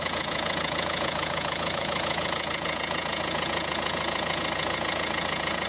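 Citroën C4 1.6 HDi four-cylinder turbodiesel engine idling steadily, heard close up with the bonnet open, with a fast, even diesel clatter.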